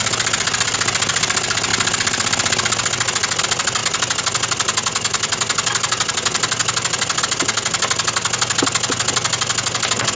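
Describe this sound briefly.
Small double-acting oscillating-cylinder model steam engine running on compressed air: a very fast, even chuffing of air exhausting from the rocking cylinder with a hiss.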